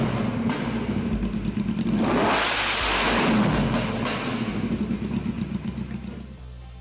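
Yamaha XJR1200 cafe racer's air-cooled inline-four engine running on a stand and being revved. One rev dies away just after the start, and a longer rev comes from about two to four seconds in. It then settles back to idle and fades near the end.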